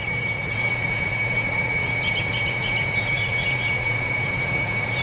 雲林縣水林鄉蕃薯村 - Small village
On the Penthouse platform, Neighbor's voice, Birdsong sound, Chicken sounds, The sound of firecrackers, Pumping motor sound, Motorcycle sound, Zoom H6 M/S